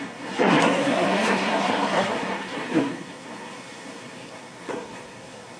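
A vertical sliding chalkboard panel rumbles along its track for about two seconds, starting with a knock. Lighter knocks follow twice.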